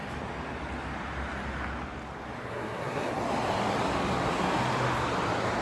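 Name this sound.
road traffic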